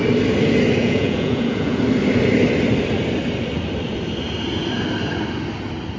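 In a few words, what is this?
passenger train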